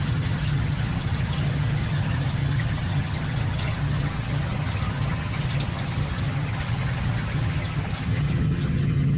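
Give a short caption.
Steady rainfall with two low rolls of thunder.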